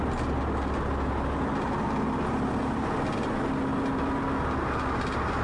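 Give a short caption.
Steady road and wind noise from a vehicle driving at highway speed, with a low engine hum whose pitch shifts slightly now and then.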